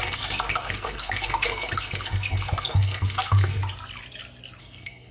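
Water poured in a stream from a drinking glass into a pot already holding liquid, splashing into it, ending about three and a half seconds in.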